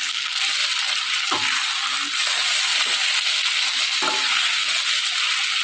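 Sliced onions and turmeric sizzling in hot mustard oil in a steel kadhai, stirred with a perforated steel spoon that knocks against the pan a few times over a steady hiss.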